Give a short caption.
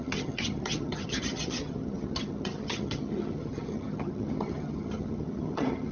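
Hands rubbing together to crumble dry seasoning over a frying pan.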